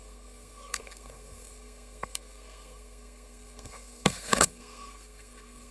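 Handling noise: scattered clicks and a quick cluster of louder knocks about four seconds in, as the camera brushes and bumps against clear plastic tubing and connectors, over a steady low hum.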